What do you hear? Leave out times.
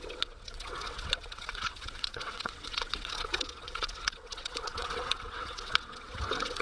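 Water heard underwater through a submerged camera: a muffled, steady wash of moving water and bubbling, with frequent short sharp clicks throughout.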